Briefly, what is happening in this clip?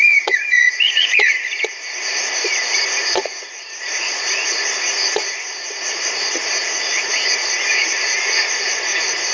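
Common blackbird singing short whistled phrases at intervals over a steady, continuous chorus of crickets. A few sharp clicks sound now and then.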